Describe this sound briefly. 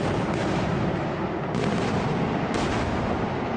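Daytime aerial firework salutes bursting overhead in an unbroken barrage.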